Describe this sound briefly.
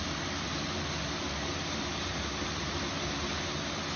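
Daily Air Dornier 228 twin-turboprop commuter plane with its two Garrett TPE331 engines running steadily on the ground, a loud even drone of engines and propellers with a thin high whine over it.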